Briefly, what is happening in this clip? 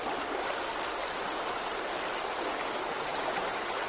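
A mountain stream rushing steadily: an even, unbroken wash of running water.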